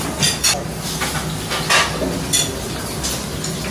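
Plates and cutlery clinking: a handful of separate sharp clinks of crockery over a steady low background hum.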